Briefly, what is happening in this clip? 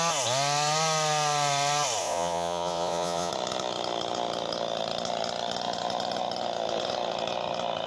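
Two-stroke chainsaw switching between idle and full throttle.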